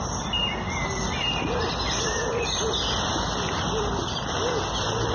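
Birds chirping and singing over a steady outdoor hiss, with high chirps and a lower wavering call repeating throughout.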